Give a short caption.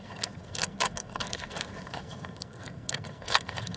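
A sticker pack's wrapper crinkling and tearing as it is pulled open by hand.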